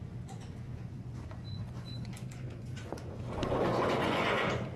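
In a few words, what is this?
sliding object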